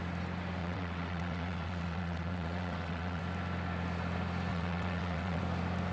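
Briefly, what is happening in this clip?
Massey Ferguson 6499 tractor's diesel engine running steadily under load while pulling a plough. It grows gradually louder as the tractor draws closer.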